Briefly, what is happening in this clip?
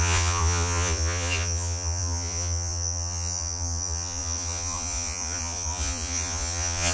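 A steady high-pitched insect trill over footsteps rustling through long grass and scrub.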